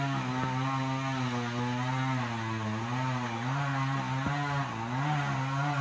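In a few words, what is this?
chainsaw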